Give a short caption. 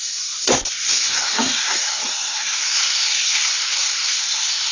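Gajar ka halwa sizzling in a hot nonstick pan while a spatula scrapes and scoops it into a glass bowl.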